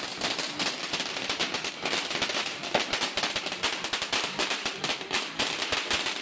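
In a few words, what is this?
firework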